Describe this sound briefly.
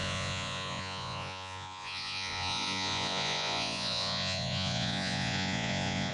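Diesel farm tractor engine working hard under load, its pitch rising and falling as it is revved while dragging a trolley-load of cotton sticks off onto the ground. The sound jumps abruptly at several edits.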